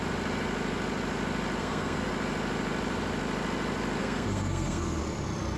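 Yanmar 4TNV98T four-cylinder turbodiesel generator engine running at a steady speed. About four seconds in it is switched off and runs down, a high whine falling in pitch as it slows.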